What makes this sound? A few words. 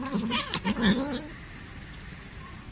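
cat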